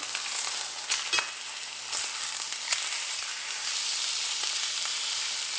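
Beef chuck roast searing in olive oil in a cast-iron skillet over medium-high heat, sizzling steadily. A few sharp clicks of a fork against the meat and pan come as the pieces are turned.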